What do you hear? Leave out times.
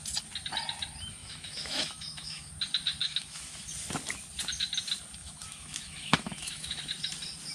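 Crickets and other night insects chirping: quick repeated trains of high chirps over a steady high insect drone, with a low hum beneath and a few scattered sharp clicks.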